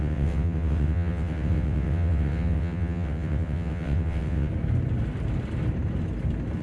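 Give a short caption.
Airliner cabin noise while the plane rolls along the runway after landing.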